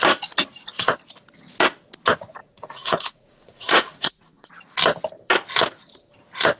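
Chef's knife slicing raw carrots into rounds on a cutting board: a string of short, sharp knocks as the blade cuts through and strikes the board, about two a second and unevenly spaced.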